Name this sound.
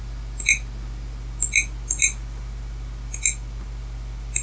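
computer mouse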